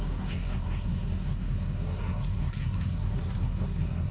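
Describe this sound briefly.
Kobelco crawler excavator's diesel engine running steadily under load, with scattered cracking and snapping of wood as the machine crushes brush and branches.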